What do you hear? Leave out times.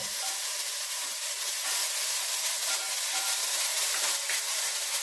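Steady sizzling hiss from a hot cast-iron pot of frying seasonings as cooked black beans are poured in.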